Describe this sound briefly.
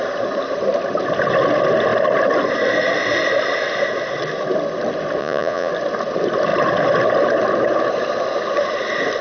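Underwater sound picked up through a camera housing.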